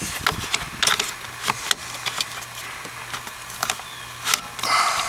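Plastic clicks and taps as the latch is fitted back onto a 2002 Dodge Caravan's cabin air filter access door: scattered small clicks, a sharp click about two seconds in and the loudest near the end, followed by a brief rustle.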